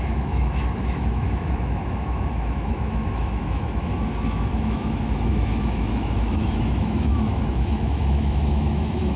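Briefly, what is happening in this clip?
Orqa Dream X 5-inch FPV quadcopter in steady cruising flight: a continuous rushing sound, mostly low-pitched, from its motors, propellers and the wind, with a faint whine on top.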